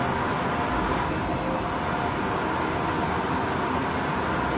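Steady background noise, an even hiss with a low hum, with no distinct knocks or clicks standing out.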